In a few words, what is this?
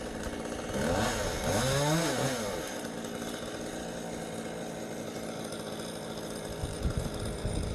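chainsaw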